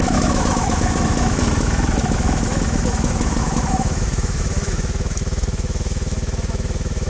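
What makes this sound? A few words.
motorcycle engine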